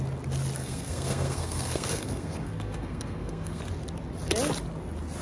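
Steady low rumble of wind on the microphone, with plastic mailer packaging rustling as it is pulled open.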